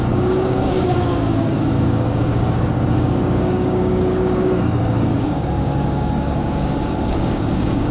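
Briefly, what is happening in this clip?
Engine and drivetrain of the bus running continuously as it travels, heard from inside the passenger saloon, with the engine note rising and falling a few times as it changes speed. Short knocks and rattles from the bodywork come through now and then.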